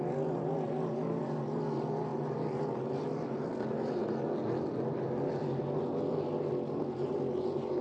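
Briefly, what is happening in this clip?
Pro-Lite class inboard racing hydroplane engines running at racing speed: a loud, steady drone of several layered tones that wavers slightly but holds its level throughout.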